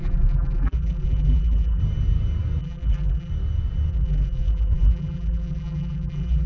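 Airport apron noise: a steady low rumble with a thin, steady high-pitched whine over it, broken by a short cut a little over half a second in.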